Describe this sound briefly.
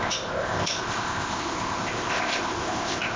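Forklift running with a steady hum and whine.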